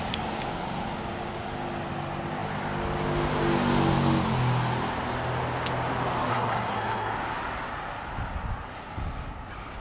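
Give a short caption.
Wind rumbling on the microphone while riding an electric bike along a roadside bike lane.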